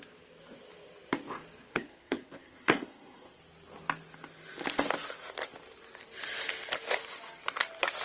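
Plastic 3x3 Rubik's cube being turned by hand, its layers clicking as they snap round. At first there are a few separate clicks, then about halfway through a busier run of rapid clicking and rattling.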